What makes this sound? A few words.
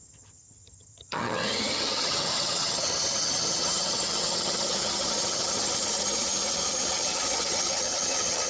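tile saw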